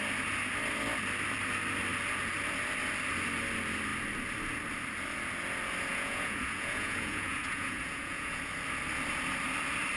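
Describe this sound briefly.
KTM 990 Adventure's V-twin engine running on the move over a dirt track, under heavy wind rush on the microphone.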